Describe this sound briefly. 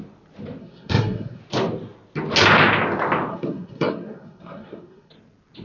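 Foosball table in play: about a dozen sharp, irregular knocks and bangs as the ball is struck by the plastic men and slammed against the table, each with a short ringing decay.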